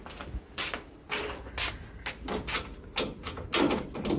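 A string of sharp clicks and knocks from a metal-framed security screen door being unlocked and opened: a key turning in its lock and the lever handle and latch clacking and rattling, with the loudest clatter near the end.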